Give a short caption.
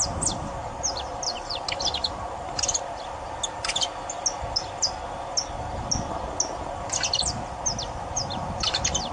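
Saffron finch singing.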